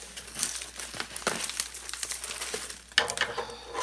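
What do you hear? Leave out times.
Cardboard shipping box being opened by hand: packing tape tearing and the cardboard flaps crinkling and rustling in irregular bursts, with a few light knocks.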